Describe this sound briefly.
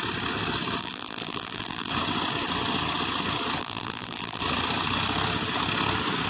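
Engine of a two-wheel power tiller working a flooded paddy field, running steadily without a break.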